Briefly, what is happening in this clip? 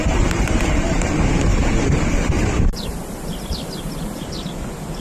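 A pot of lamb stew bubbling at a boil.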